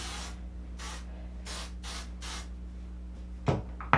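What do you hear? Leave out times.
Healium Fiber Flex styling spray sprayed onto hair in hissing bursts.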